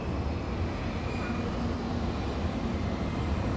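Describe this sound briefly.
Shinkansen 923-series Doctor Yellow inspection train pulling slowly into a station platform: a steady low rumble of wheels on rail that grows a little louder as it comes nearer.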